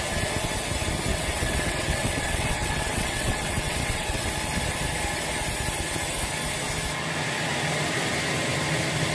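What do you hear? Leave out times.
Band sawmill blade running steadily through a large teak log.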